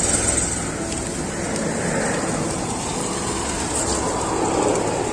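Volkswagen Polo hatchback driving slowly over a dirt ground, a low steady noise of engine and tyres mixed with wind on the microphone.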